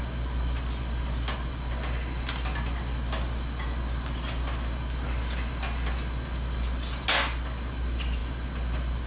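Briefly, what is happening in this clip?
A steady low hum throughout.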